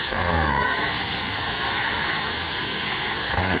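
CB radio receiver on channel 6 (27.025 MHz) giving a steady hiss of static between spoken words. A short word comes through just after the start, and a voice returns near the end.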